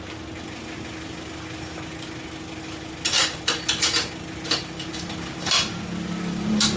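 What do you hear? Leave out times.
Sharp metal clinks and knocks of tools and parts as a motorcycle's rear wheel is being refitted at the axle and chain adjuster.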